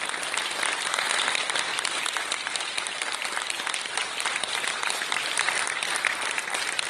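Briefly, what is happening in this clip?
Audience applauding.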